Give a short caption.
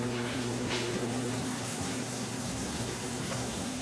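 Empanadas frying in hot oil in a frying pan: a steady sizzle with scattered small crackles, over a steady low hum.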